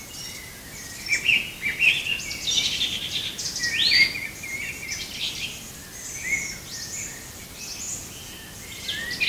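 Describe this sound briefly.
Several woodland songbirds singing at once, overlapping phrases of quick high chirps and trills in clusters with short lulls between them, over a faint steady hiss.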